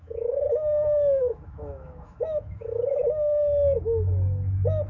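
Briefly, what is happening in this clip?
Ringneck dove (Barbary dove) cooing in a steady series.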